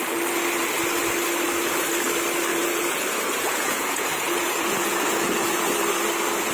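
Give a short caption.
Shallow river water running over rocks.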